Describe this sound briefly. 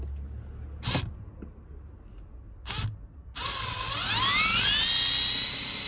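Cordless screwdriver driving a screw through a car speaker's mounting tab into the plastic trim panel. Two clicks come first.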